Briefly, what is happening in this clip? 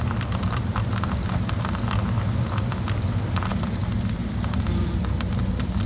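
Honey bees buzzing faintly at close range inside the hive, a steady low hum with many small ticks and crackles as they work propolis.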